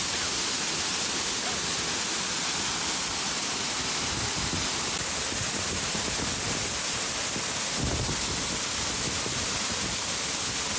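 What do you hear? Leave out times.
Fast-flowing mountain stream rushing steadily over rocks, with irregular low thumps on the microphone.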